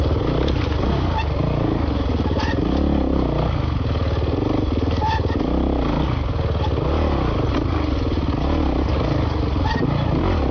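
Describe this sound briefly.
Kawasaki KX450X's 450 cc single-cylinder four-stroke engine, heard from on board as the bike is raced hard over rough trail, its note rising and falling continually with the throttle.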